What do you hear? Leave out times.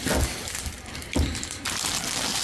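Clear plastic bags crinkling and rustling as they are handled and folded around small figurines, with a few short knocks.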